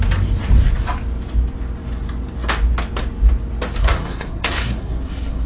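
Clicks, knocks and scraping of a thin client's case panels being pried loose and handled, with a run of sharp clicks between about two and a half and four and a half seconds in.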